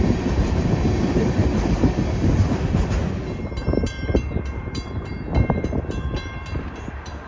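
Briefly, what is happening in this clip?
Freight cars (tank cars, boxcars and covered hoppers) rolling past with steady wheel noise on the rails.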